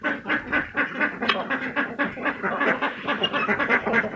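A flock of domestic ducks quacking, many short calls overlapping in a steady chatter.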